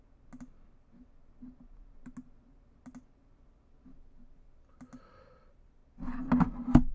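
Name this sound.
computer clicks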